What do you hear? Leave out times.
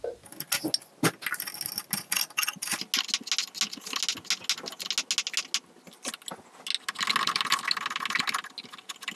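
Small metal parts clinking and rattling as they are handled.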